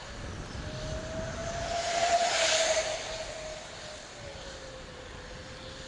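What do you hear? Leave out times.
Steady road and wind rumble from a moving vehicle, with an oncoming vehicle passing close by.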